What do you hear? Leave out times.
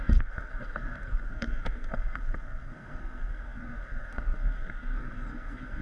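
Airflow of a paraglider in flight buffeting a camera microphone.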